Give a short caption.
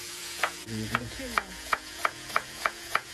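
Chef's knife chopping an onion on a wooden cutting board.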